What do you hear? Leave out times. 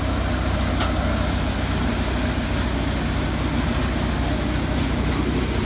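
Tractor-powered four-fan multicrop thresher threshing black gram: a loud, steady mechanical drone of the tractor engine under the broad rushing noise of the thresher's drum and fans.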